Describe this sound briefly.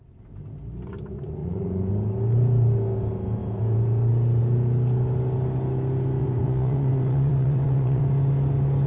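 Saipa Quick's engine heard from inside the cabin under full acceleration from a standstill in sport mode, on a 0–100 km/h run.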